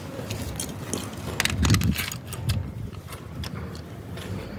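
Sharp metallic clicks and clinks as a pipe-flaring tool's bar and yoke are handled and fitted onto a copper refrigerant line, the loudest cluster about two seconds in.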